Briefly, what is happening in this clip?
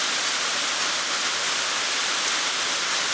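Heavy rain falling steadily on garden plants, soil and puddles: a loud, even hiss that doesn't let up.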